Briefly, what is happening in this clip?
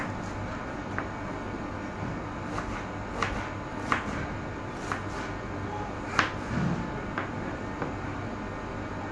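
Kitchen knife slicing a red onion on a cutting board.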